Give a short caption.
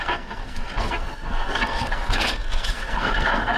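Dry, dead Mexican fan palm fronds and leaf bases crackling, snapping and scraping as they are cut and pulled away from the trunk, in a dense run of irregular crackles.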